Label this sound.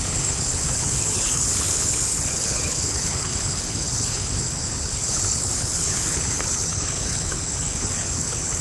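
insects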